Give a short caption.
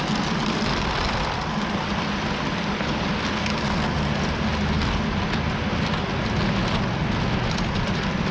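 Lego train running along plastic Lego track: a steady rattle of the wheels on the plastic rails over the hum of its small electric motor, heard close, with an occasional louder click.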